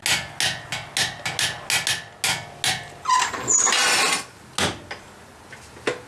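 Torque wrench tightening a lug nut on a wheel: a run of sharp metallic clicks, about three a second, then a longer scraping rattle about three seconds in and one last click.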